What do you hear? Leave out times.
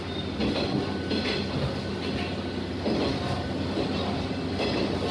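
Single-car diesel railcar running along the line, heard from inside the front cab: a steady engine drone with irregular clicks and knocks from the wheels on the rail joints.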